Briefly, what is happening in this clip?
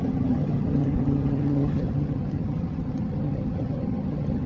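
Mercedes-Benz O405 city bus's six-cylinder diesel engine pulling the bus through a turn and past, its pitch rising slowly as it accelerates.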